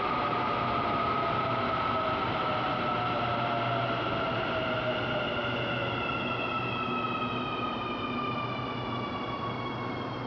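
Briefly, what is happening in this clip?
AS-14 metro train running into an underground station and braking to a stop: a steady rumble of wheels on rail with an electric motor whine. The whine rises in pitch.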